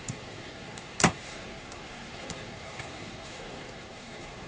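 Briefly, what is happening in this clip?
Small metal parts of an iPhone 6s Plus clicking and tapping as the logic board and metal shield brackets are handled and seated in the phone's aluminium housing.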